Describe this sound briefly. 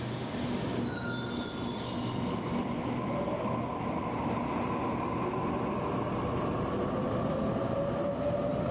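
Sydney Trains double-deck electric train in an underground station, standing at the platform with a steady electrical hum.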